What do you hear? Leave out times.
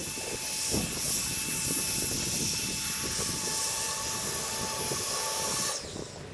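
Steady high whine of a battery-powered electric motor spinning a fan, blades or propellers, over a rushing hiss.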